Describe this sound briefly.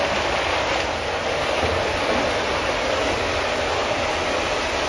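Several LEGO trains running at once on plastic track laid over a wooden floor: a steady, loud mechanical clatter of small electric motors and wheels on the rails.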